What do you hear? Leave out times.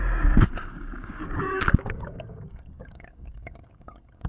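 RC Catalina PBY seaplane crashing into a lake after a motor failure.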